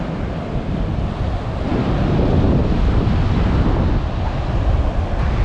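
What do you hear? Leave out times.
Strong wind rushing and buffeting over the microphone, a steady dense roar heaviest in the low end, starting abruptly.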